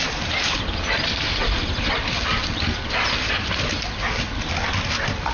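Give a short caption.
A Labrador and a greyhound play-fighting: short scuffling sounds in a rapid, irregular run.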